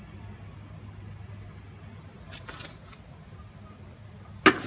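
A steady low rumble of outdoor background noise, then a single sharp, loud thump near the end.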